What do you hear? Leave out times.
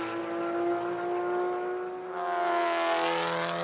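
Porsche 991.2 GT3 R race cars' 4.0-litre naturally aspirated flat-six engines at full throttle on track. The pitch climbs through each gear and drops suddenly at the upshifts.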